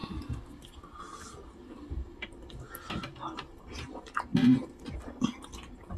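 A person eating fufu with nsala soup by hand: soft wet chewing and small mouth clicks, with one short louder sound about four and a half seconds in.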